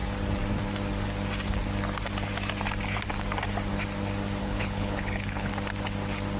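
Steady low electrical hum with a faint hiss underneath, typical of an old film soundtrack, with a few faint scattered clicks and short rustles.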